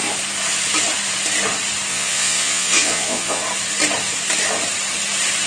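Shredded cabbage sizzling in hot oil in a metal kadai while a flat metal spatula stirs it, with a few sharp scrapes and knocks of the spatula against the pan, about three and four seconds in.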